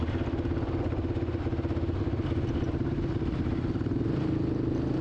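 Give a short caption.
Yamaha ATV engine running steadily under way, heard close up from a camera mounted on the machine.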